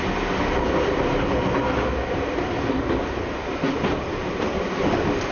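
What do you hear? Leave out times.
Gakunan Railway 7000-series single-car electric train running along the line, heard from the cab: steady running noise with a low hum, and the wheels clicking now and then over rail joints.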